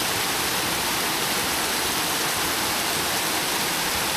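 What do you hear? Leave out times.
Steady rush of small waterfalls cascading into a spring pool.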